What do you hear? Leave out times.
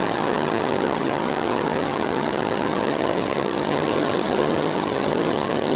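A high, fast-flowing river rushing steadily past the bank.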